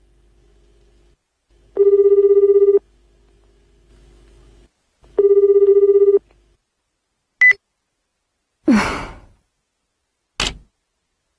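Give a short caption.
Telephone ringing tone heard through a mobile phone's earpiece.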